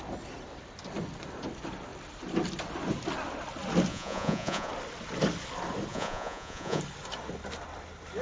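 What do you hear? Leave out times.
Rowing boats on water.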